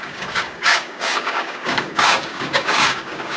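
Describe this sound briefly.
Hands pressing and rubbing a window louver onto a van's rear door window to seat its adhesive: scattered scuffs and rubs.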